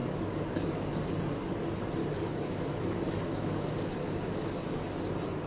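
A steel spoon gently stirring milk in a stainless steel pot, mixing in curd starter, with a few faint clinks of the spoon against the metal. A steady low hum sits underneath.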